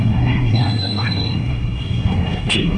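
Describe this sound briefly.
Indistinct voices over a steady low rumble.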